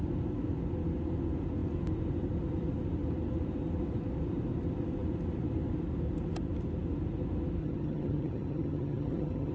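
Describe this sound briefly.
Steady cabin drone of an Airbus A320neo in flight, heard from a window seat over the wing: a deep, even rush of engine and airflow noise with a faint steady hum above it.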